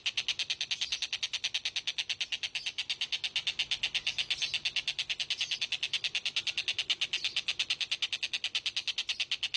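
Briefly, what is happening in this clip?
Javan kingfisher (tengkek buto) calling a long, very fast, even rattling trill.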